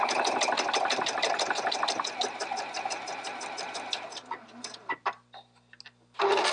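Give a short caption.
Juki HZL-X3000 computerized sewing machine stitching steadily at speed with a rapid, even needle rhythm, feeding a pant hem up and over a thick side seam.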